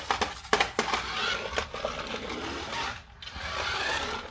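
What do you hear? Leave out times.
Toy remote-control car clicking and rattling on a wooden floor: a quick run of irregular plastic clicks.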